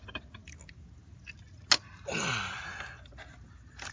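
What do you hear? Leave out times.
A stuck rubber coolant hose being twisted and pulled on its fitting by hand: scattered clicks and knocks from the clamp and surrounding parts.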